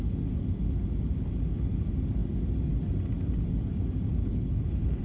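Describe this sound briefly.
Steady low rumble inside a Boeing 737-800's cabin during its descent to land: engine and airflow noise heard from a seat over the wing.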